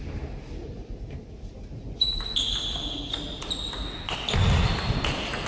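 Table tennis rally: the plastic ball clicks sharply off rubber-faced bats and the table, starting about two seconds in and going roughly two to three times a second. Short high squeaks run alongside the clicks, and one heavier thump comes a little past the middle.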